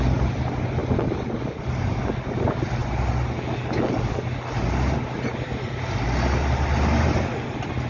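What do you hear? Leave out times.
Diesel engines of a Komatsu D65-P crawler bulldozer and a 24-tonne dump truck running under load as the dozer blade pushes the stuck truck: a steady low drone that swells and eases.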